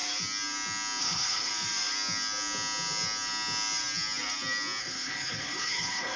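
Electric hair clippers buzzing steadily as they shave a man's head down close to the scalp.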